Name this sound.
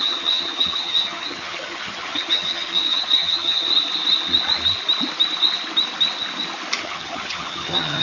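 frog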